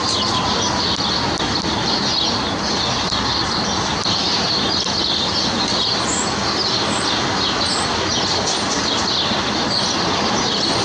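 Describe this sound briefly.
Small birds chirping and twittering in many quick, high notes over a steady background hiss, with a few sharp clicks scattered through.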